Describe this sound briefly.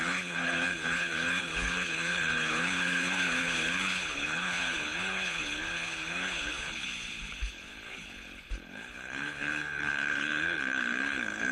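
Yamaha YZ250F four-stroke single-cylinder motocross engine under hard riding, its revs rising and falling over and over through throttle and gear changes.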